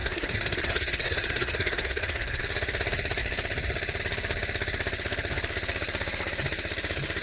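Small engine-driven transfer pump running steadily with a fast, even chugging beat while it pumps sugar syrup through a hose into feeder pails.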